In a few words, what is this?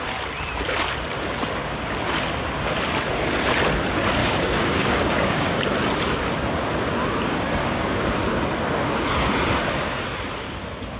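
ocean waves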